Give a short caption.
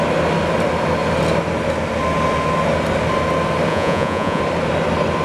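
Bobcat T740 compact track loader's diesel engine running steadily under load as the machine drives and turns on gravel, with the rumble and clatter of its tracks. A steady high hum runs through it the whole time.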